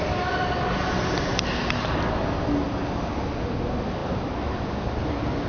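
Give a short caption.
Steady low rumbling ambience of a large indoor shopping mall.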